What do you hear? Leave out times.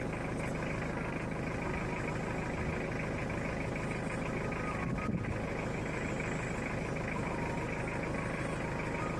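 A vehicle engine idling steadily.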